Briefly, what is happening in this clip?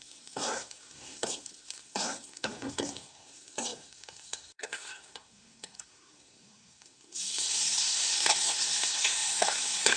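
A steel spoon scraping and knocking against a metal pan in quick repeated strokes as chopped leaves are stirred while they fry.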